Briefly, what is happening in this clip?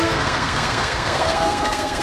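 Steam locomotives running, with hissing steam and exhaust, and two whistle blasts.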